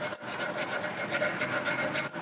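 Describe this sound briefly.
Workshop tool sounds in turn. A drill press bores through a steel blank.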